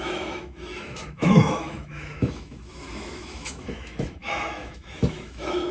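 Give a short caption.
A man breathing hard and gasping from exertion during a set of lunges, with scattered short knocks and thumps throughout.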